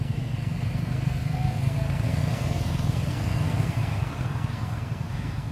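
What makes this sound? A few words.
engine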